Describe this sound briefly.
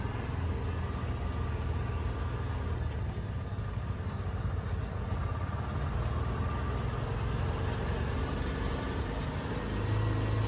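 Side-by-side UTV engine running at low speed, heard from on board the buggy.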